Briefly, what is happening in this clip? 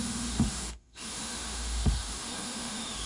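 Electric drill with a step bit boring pilot holes through a van's sheet-steel roof, in two runs.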